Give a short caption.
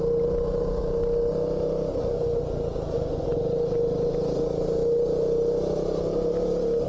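KTM 200 Duke's single-cylinder four-stroke engine running steadily while the motorcycle is ridden at low speed.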